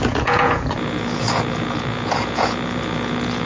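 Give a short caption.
Scattered light clicks and taps of small objects over a steady electrical hum.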